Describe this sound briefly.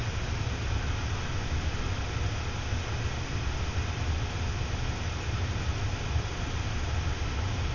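A low steady hum.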